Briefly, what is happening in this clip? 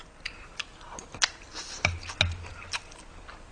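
Close-miked eating: metal chopsticks and spoon clicking against the dishes.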